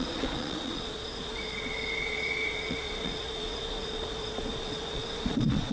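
A steady, high insect trill, cricket-like, with a low steady hum beneath it. A few loud thumps come near the end.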